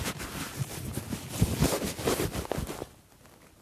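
Shirt fabric rustling and brushing as a hand is pressed onto the collarbone, a soft irregular scratching; it cuts off abruptly about three seconds in, leaving dead silence.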